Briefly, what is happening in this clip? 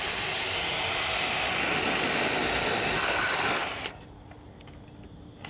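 Ryobi cordless drill running in rotary mode, without hammer action, driving a long 6.5 mm masonry bit into the mortar bedding under the roof ridge capping to bore weep holes.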